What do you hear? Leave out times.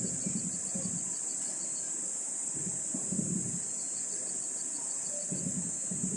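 Badly degraded recording audio: a steady high-pitched hiss with a fast, even ticking above it, and a few low, muffled rumbles. The uploader puts the bad audio down to the file having been recovered after deletion from the SD card.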